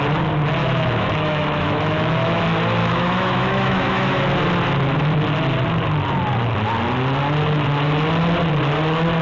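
Several demolition derby compact cars' engines revving hard together, their pitch rising and falling continuously. The main engine note dips about six and a half seconds in and climbs again.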